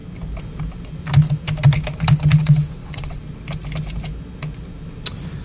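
Typing on a computer keyboard: a quick run of keystrokes, densest between about one and two and a half seconds in, then a few scattered taps that stop about five seconds in.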